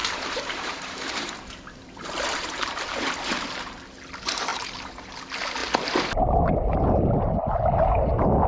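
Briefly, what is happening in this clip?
Swimmer's arm strokes splashing in a pool in several bursts.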